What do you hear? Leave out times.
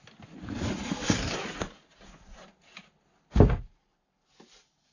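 Rustling of a large poster board being handled.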